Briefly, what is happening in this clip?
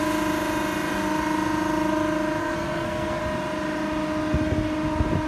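Conmach BlockKing-12MS concrete block and interlocking paver machine running: a steady hum with a few held tones over a rumble, and scattered knocks.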